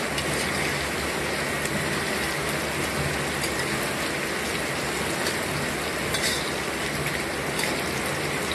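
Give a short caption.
Small battered shrimp deep-frying in hot oil in a wok.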